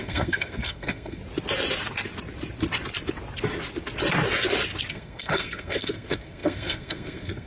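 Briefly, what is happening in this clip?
Close-up eating sounds: chewing and lip-smacking, with many short sharp clicks and taps from chopsticks against plates and dishes as a thin pancake is filled and handled.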